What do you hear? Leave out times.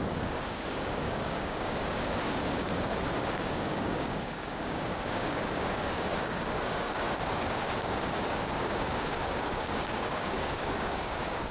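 Steady rushing wind over the airframe and onboard camera microphone of a hotliner RC glider in flight, with no motor tone.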